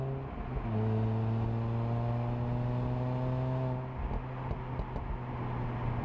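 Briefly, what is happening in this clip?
Exhaust note of a 2005 Mini Cooper S (R53) supercharged 1.6-litre four-cylinder, heard close to its centre dual tailpipes while driving.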